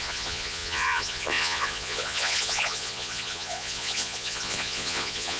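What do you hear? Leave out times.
Shallow stream water gurgling and splashing as hands dip a small container into it. The gurgles come irregularly.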